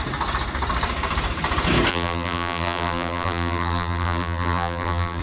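Swaraj tractor's diesel engine running steadily at low revs as the tractor is driven slowly, with a brief louder burst about halfway through.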